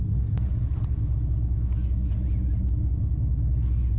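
Steady low drone of the boat's engine running, with one sharp click about half a second in.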